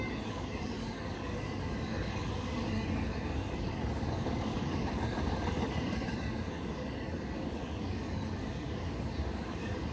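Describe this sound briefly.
BNSF intermodal freight train's flatcars loaded with truck trailers rolling past at speed: a steady rumble and clatter of steel wheels on the rails as the train gathers speed over the summit.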